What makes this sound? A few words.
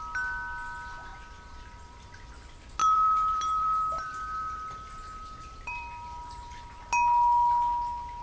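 wind chime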